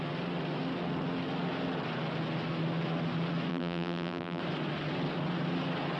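Northrop P-61 Black Widow's twin Pratt & Whitney R-2800 radial engines running steadily on the ground during the final pre-takeoff check, an even noise with a steady low hum.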